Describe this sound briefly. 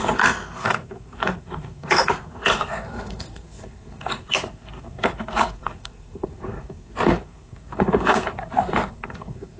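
Plastic toy garbage truck's side-loading arm worked by hand, clicking and knocking as it grabs, lifts and tips small plastic bins.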